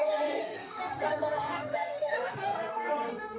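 Several people talking at once, their voices overlapping into an unbroken chatter with no single clear speaker.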